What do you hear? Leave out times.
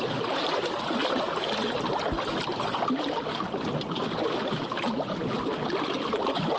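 Ocean waves: a steady hiss of surf and churning water.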